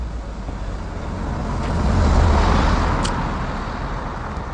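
A car passing on the road; its tyre and engine noise swells to a peak about halfway through and then fades.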